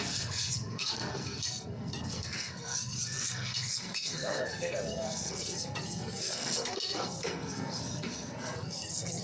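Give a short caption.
A large fish-cutting knife slicing and scraping along the backbone of a paarai (trevally) on a wooden chopping block, with scattered clicks of the blade, as a fillet is cut free.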